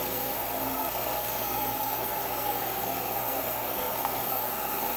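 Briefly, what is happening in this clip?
Delta 14-inch bandsaw, fitted with a 1.5 hp motor and a Timberwolf blade, running steadily while its blade rips lengthwise through a spalted hackberry log fed on a hand-cranked carriage.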